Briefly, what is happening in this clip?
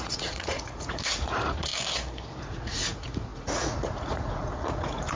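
Close-miked eating sounds of spicy malaxiangguo: noodles slurped in, crunchy bites of vegetables and chewing, as irregular sharp crunches and wet clicks.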